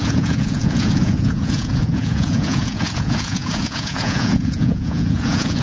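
Wind buffeting a helmet-mounted camera's microphone on a fast mountain-bike descent, with many quick rattles and knocks from the bike over rough dirt trail.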